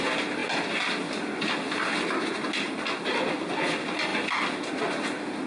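Dog searching for hidden food: a few short sniffs and soft scattered taps of paws and footsteps on a wooden floor, at irregular intervals.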